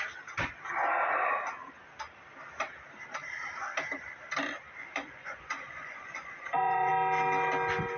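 New England Cathedral wall clock with a Hubert Herr movement ticking steadily, then sounding its half-hour strike: two ringing chime notes of different pitch about two seconds apart, each left to ring on.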